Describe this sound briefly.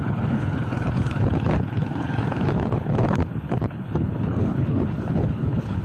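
Loud, steady low rumble of wind buffeting the microphone while the camera is carried outdoors, with a few scattered handling knocks.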